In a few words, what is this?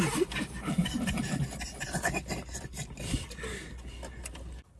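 laughter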